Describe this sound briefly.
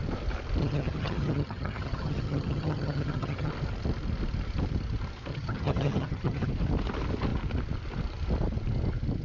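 Mountain bike riding over a rough trail: a steady low rumble of wind on the microphone, with frequent short knocks and rattles from the tyres and bike.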